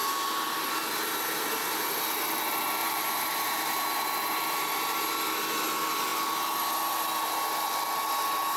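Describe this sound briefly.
Single JetCat model jet turbine powering a Vario CH-53 Super Stallion radio-controlled helicopter with a 2-metre rotor, running steadily while the model hovers: a constant high whine over an even rushing hiss.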